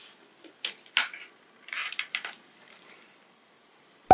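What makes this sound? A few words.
tissue paper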